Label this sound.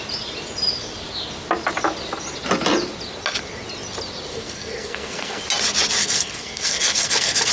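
hand drill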